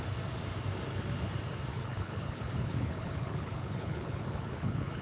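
Steady city road traffic: a continuous low rumble of passing vehicles.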